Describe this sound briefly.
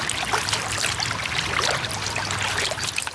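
Water splashing and trickling off a canoe paddle as it is drawn through the river and lifted, with many small splashes and drips.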